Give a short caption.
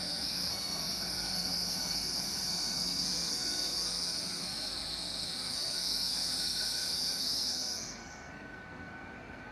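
GWR Class 800 Intercity Express Train moving off on a curve, its wheels squealing loudly and high against the rails.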